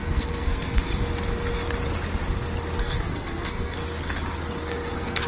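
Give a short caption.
Wind buffeting a phone's microphone in drizzle: a steady low rumble under an even hiss, with scattered sharp taps and a faint steady hum.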